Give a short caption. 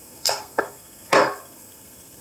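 Miniature toy slot machines being handled on a stone countertop.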